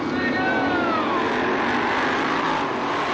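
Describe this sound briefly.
A field of dirt-track modified race cars running at racing speed, their V8 engines revving up and down in rising and falling whines as they come past, with a steady roar throughout.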